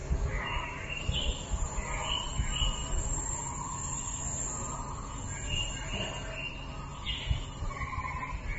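Birds chirping and calling in short, scattered phrases over a steady high insect buzz, with a low rumble underneath.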